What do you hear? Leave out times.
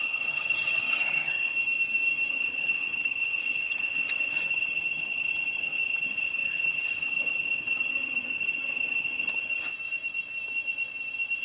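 Cicadas keep up a steady, high-pitched whine, with a few faint crackles from the wood fire.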